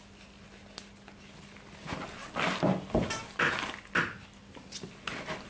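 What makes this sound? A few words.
hand kneading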